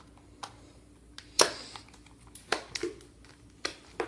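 Clear plastic deli cups being handled on a glass tabletop: about six short, sharp clicks and knocks, the loudest about one and a half seconds in.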